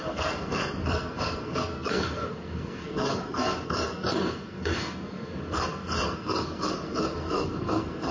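Large fabric shears cutting through cloth on a wooden table: a steady run of crisp snips, about three a second, with a few louder ones among them.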